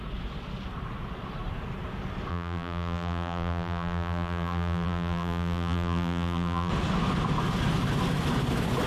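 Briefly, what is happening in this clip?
Steam train with a DR class 41 2-8-2 locomotive drawing near and passing close at speed.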